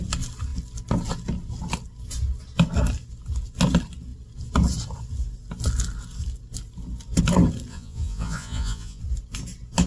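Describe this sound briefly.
Metal spoon stirring thick banana-bread batter in a glass mixing bowl: uneven scraping strokes with knocks of the spoon against the glass.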